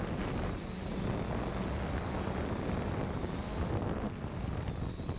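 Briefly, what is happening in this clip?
A quadcopter drone's motors and propellers, heard from the drone's own onboard camera: a steady hum over a rushing noise, shifting in pitch several times as the drone manoeuvres and descends toward the ground.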